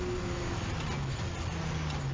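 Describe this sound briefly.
Triumph Spitfire race car's four-cylinder engine under hard acceleration, heard on board: it revs up and shifts up several times with sharp drops in pitch.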